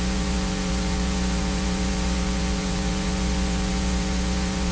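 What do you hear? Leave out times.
Steady electrical mains hum: a low hum with a buzzy stack of evenly spaced overtones over a constant hiss, unchanging, with no other sound heard over it.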